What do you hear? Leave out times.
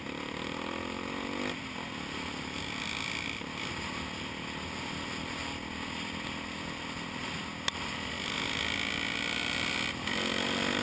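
Honda XR 250 Tornado's single-cylinder four-stroke engine pulling under load through the gears, heard from the rider's helmet: the pitch climbs, drops back at each shift and climbs again several times, over steady wind rush. A couple of sharp knocks come from bumps in the dirt track.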